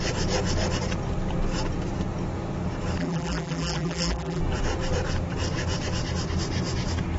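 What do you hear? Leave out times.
Stylus scratching on a drawing tablet's surface in runs of quick short sketching strokes, with brief pauses, over a low steady hum.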